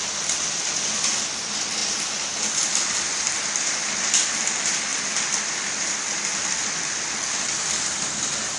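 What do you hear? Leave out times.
Torrential rain pouring down steadily: a dense, even hiss with the fine crackle of many drops striking nearby surfaces.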